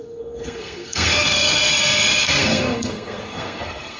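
A dump trailer's electric hydraulic pump runs briefly, a steady motor whine with several tones. It starts about a second in and cuts off sharply about a second and a half later.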